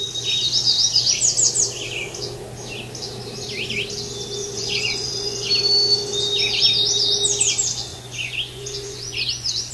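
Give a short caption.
Several birds calling and singing at once: quick high chirps and trills overlapping, with a few short held whistled notes, over a faint background hiss.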